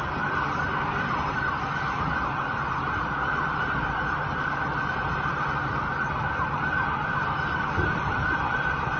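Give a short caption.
Several emergency vehicle sirens sounding at once, their wails overlapping.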